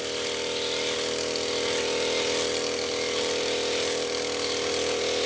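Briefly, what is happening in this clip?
Maruyama brush cutter's small petrol engine running steadily at an even pitch, spinning a nylon trimmer line head over short grass.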